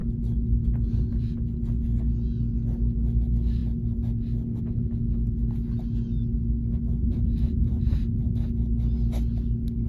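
Wax crayon scratching across a coloring-book page in short, irregular strokes, over a steady low hum.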